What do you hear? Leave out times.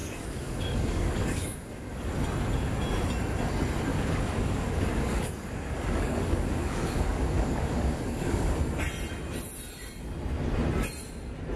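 Double-stack intermodal container cars rolling past on steel rails: a steady, loud rumble of wheels on track that dips briefly several times as the cars go by.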